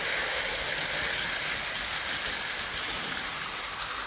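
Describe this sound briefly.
OO gauge model trains rolling past close by on outdoor track: a steady hiss of wheels running on rail.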